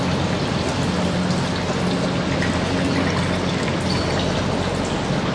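Steady rushing background noise with a low hum beneath it, unchanging throughout.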